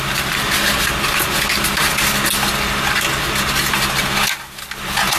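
Thin cardboard being folded and handled: a run of short, crisp clicks and rustles. A steady low hum sits underneath and cuts out about four and a half seconds in.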